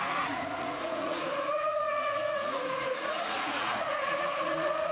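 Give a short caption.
BMW drift cars sliding through hairpins, engines revving up and down with tyres screeching.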